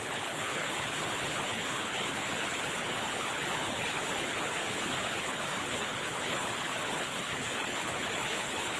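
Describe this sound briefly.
Steady, loud hiss of cold oxygen vapour venting and rushing through the valves and hose of a liquid oxygen tank trailer during unloading.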